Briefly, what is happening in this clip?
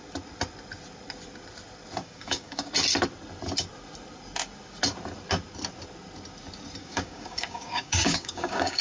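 Metal parts of a Dinky diecast Hawker Hurricane Mk II toy aeroplane clicking, clinking and scraping as it is handled and taken apart with a small screwdriver. The taps and clicks are irregular.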